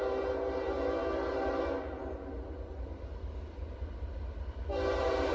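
Approaching CSX freight locomotive sounding its multi-chime air horn: one long blast that stops about one and a half seconds in, then another that starts about four and a half seconds in, over a steady low rumble.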